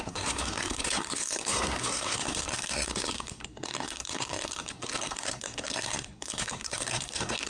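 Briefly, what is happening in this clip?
Clear plastic bags holding model-kit parts runners being handled and crinkled, in irregular bouts of rustling with short pauses.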